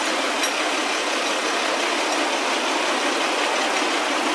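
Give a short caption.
Construction machinery engines, the crane and the boom lift, running steadily.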